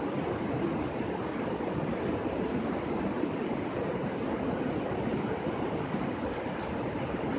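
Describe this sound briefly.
Shallow mountain river rushing over a wide bed of stones, a steady, unbroken sound of flowing water.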